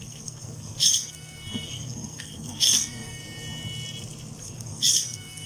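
The servo of a homemade magnetic piston engine gives a short whirring pulse three times, about every two seconds, once at each end of the piston's stroke, each followed by a faint high tone that fades away. Underneath runs a steady low hum from the engine and its 1:15 gear train to the generator, turning slowly at about 15 RPM under heavy load.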